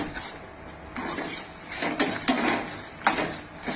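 A perforated metal spoon scraping and clinking against a stainless steel kadai in a series of uneven strokes, stirring urad dal and dried red chillies as they roast in oil; the dry grains rattle under the spoon.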